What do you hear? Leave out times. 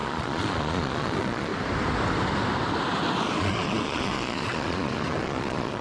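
Sea surf breaking and washing up a sand beach, with wind buffeting the microphone.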